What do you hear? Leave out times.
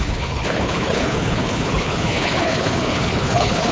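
Large indoor terminal ambience: a steady low rumble with faint, indistinct distant voices.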